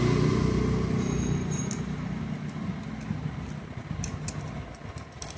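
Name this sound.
vehicle engine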